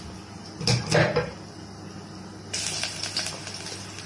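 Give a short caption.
Garlic cloves frying in hot oil in a steel bowl.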